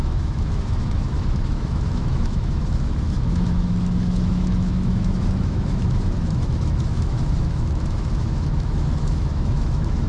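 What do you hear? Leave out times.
Cabin noise of a Volkswagen Passat B8 driving on a wet road on Pirelli Cinturato P7 summer tyres: a steady low road and tyre rumble.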